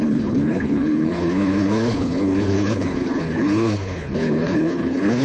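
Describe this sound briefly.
Kawasaki KX250 two-stroke dirt bike engine being ridden, loud, its pitch rising and falling over and over as the throttle is opened and closed.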